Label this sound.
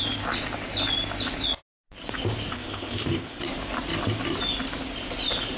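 rooster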